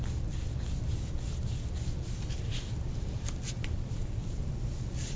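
Hands rubbing and pressing on skin and clothing, a soft rustle with a few faint clicks in the middle and again later, over a low steady room hum.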